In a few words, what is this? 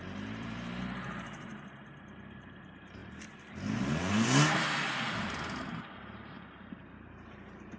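car engine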